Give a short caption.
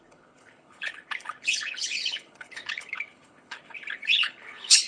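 Caged budgerigars chattering, a run of short, high chirps and squawks that come in clusters with brief pauses between them.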